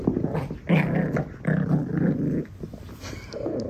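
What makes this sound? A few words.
dog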